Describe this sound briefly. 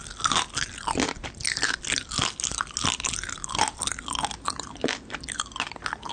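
Close-miked chewing of dried figs: sticky, chewy mouth sounds with many small crunches as the fig seeds break between the teeth.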